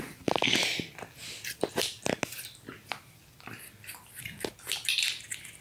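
Phone being handled and rubbed against clothing: scattered soft knocks, clicks and rustles with short quiet gaps.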